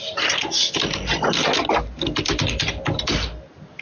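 Typing on a computer keyboard: a quick, irregular run of key presses that stops shortly before the end.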